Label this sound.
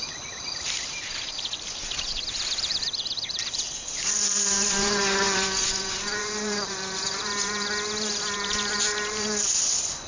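bumblebee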